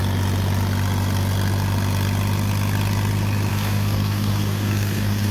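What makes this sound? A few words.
tractor engine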